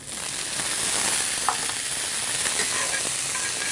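Garbanzo beans, chorizo and pearl onions sizzling in a hot cast-iron skillet. The sizzle swells about a quarter second in as the onions hit the pan, then holds steady while a metal spoon stirs them.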